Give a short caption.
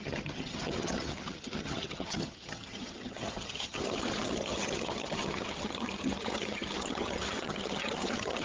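Mountain bike tyres crackling over dry leaves, twigs and dirt on a forest trail, a dense run of small clicks and rustles.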